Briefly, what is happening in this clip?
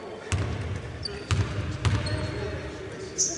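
A basketball bouncing on a hardwood court at irregular intervals, with players' calls echoing in a large, near-empty arena. There are a few short high squeaks.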